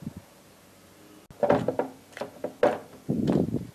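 Gloved hands kneading a soft dough in a glass bowl: a few scattered knocks of the dough and fingers against the glass, the sharpest about two and a half seconds in, and a brief squishing rustle near the end.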